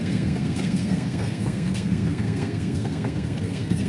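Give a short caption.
Pakistan Railways passenger coaches of the Karakoram Express rolling past fairly slowly: a steady rumble of wheels on rail with repeated clicks as the wheels cross the rail joints.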